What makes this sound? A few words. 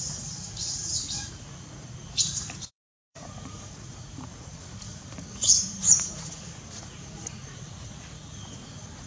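animal calls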